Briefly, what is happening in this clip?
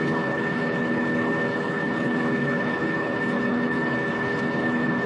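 Airbus A320 jet engine noise heard inside the cabin during the climb after takeoff: a steady drone with several fixed tones.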